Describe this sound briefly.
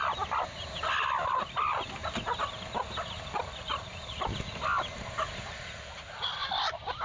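Philippine native chickens in a coop: chicks peeping in quick, short falling notes with a hen clucking.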